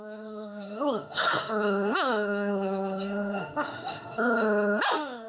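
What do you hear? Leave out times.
Rottweiler puppy growling and barking at a rawhide chew stick pushed at its face: about seven sharp yaps that slide down in pitch into long, steady growls.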